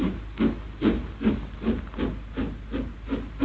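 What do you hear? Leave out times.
LMS Princess Royal class steam locomotive working.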